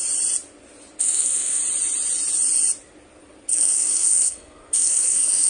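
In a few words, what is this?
airbrush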